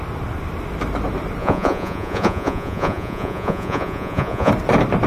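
Outer door handle of a 2002 Toyota Tacoma being worked out of the door: a run of light clicks and knocks as the handle and its clips shift against the door, over a steady low background rumble. The clicks come in two clusters, about one and a half seconds in and again near the end.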